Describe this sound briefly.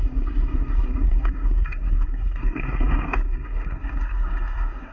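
Wind rushing over the microphone of a camera riding on a moving bicycle, with deep rumble and tyre noise on a gravel trail, broken by sharp clicks and rattles.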